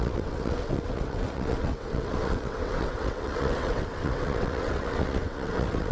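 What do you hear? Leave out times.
Motorcycle engine running at a steady cruising speed, its pitch holding level, under heavy wind noise on the microphone from a strong wind.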